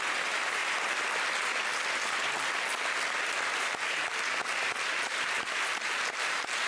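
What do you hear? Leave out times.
Audience applauding steadily with dense clapping.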